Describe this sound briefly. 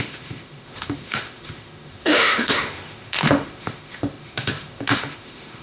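Plastic spoon stirring chopped eggplant and tomato salad in a plastic dish, knocking and scraping against the dish in irregular sharp clicks.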